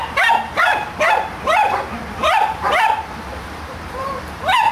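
Border collie barking in a quick run of short, high-pitched barks, each dropping in pitch, about two a second, with a pause of about a second past the middle.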